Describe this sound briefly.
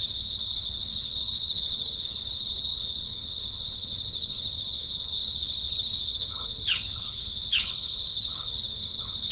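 A bird calling over a steady, high insect drone.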